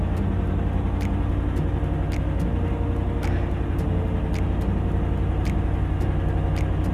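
Saen Saep canal express boat's diesel engine running with a steady low drone, with a light ticking about twice a second over it.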